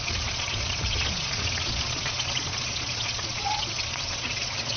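Beef steak cubes sizzling in hot oil in an electric skillet: a steady hiss with many small scattered pops.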